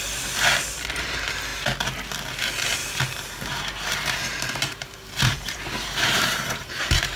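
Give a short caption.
Hands squeezing, lifting and pulling very sticky bread dough in a plastic mixing bowl: irregular squelching and sticky tearing sounds, with a few sharp knocks against the bowl.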